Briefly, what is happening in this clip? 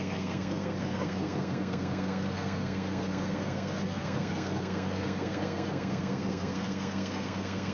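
McCloskey mobile crushing and screening plant running under load: a steady diesel engine drone with rock rattling and grinding through the feeder and crusher.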